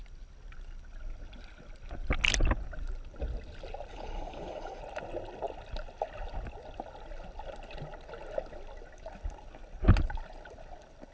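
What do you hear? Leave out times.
Muffled underwater water noise picked up by a GoPro in its waterproof housing while snorkelling, with a few sharp knocks or thumps scattered through it.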